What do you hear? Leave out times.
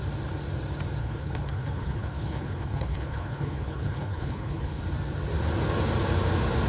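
Hitachi Zaxis excavator's diesel engine running steadily.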